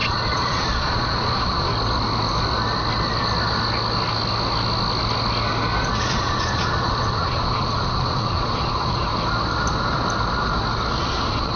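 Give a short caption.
Evening insect chorus: a steady, high-pitched trilling of crickets or similar night insects.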